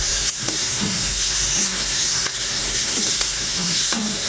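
Chopped onions sizzling in ghee and oil in a metal kadai as they are stirred with a spoon, with a few short scrapes of the spoon against the pan. The onions are being sautéed until they turn light brown.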